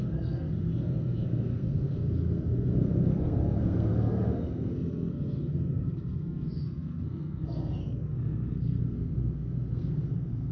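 Steady low outdoor rumble that swells briefly about three and a half to four and a half seconds in, with a few faint high chirps later on.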